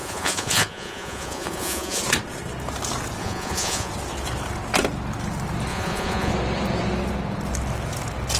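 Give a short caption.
Handling noises from a Ford Excursion's rear seat and door.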